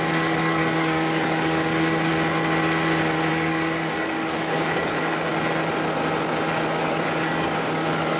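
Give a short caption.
1975 Evinrude 40 hp two-stroke outboard motor under way, its stripped spark plug thread freshly repaired.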